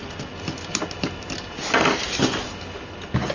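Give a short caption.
Handling noise of a radio's metal-framed circuit board assembly being worked apart by hand.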